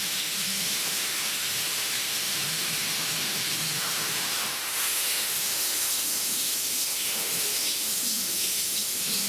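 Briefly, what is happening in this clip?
Water from a hose splashing onto a wet rug, a steady rush of water.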